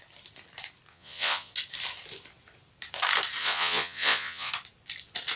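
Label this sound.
wrapping paper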